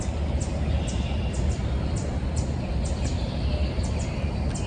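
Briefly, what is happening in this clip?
Steady low rumble of traffic on the road bridge overhead.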